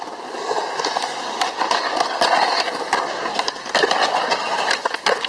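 Skateboard wheels rolling on concrete and the trucks grinding along a concrete ledge: a steady rough rolling and scraping sound broken by many sharp clacks, with a quick run of clacks near the end.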